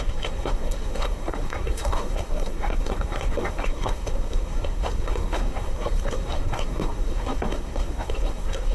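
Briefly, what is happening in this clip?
Close-miked biting and chewing of yangjangpi: crunchy julienned vegetables and glass noodles wrapped in a soft steamed bun, with irregular crunches and wet mouth clicks. A steady faint hum sits underneath.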